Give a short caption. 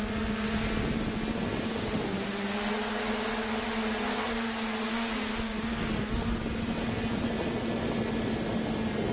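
Multirotor drone's electric motors and propellers humming steadily with a thin high whine above.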